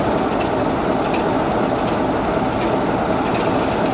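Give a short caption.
Class 33 diesel locomotive's Sulzer eight-cylinder engine running steadily.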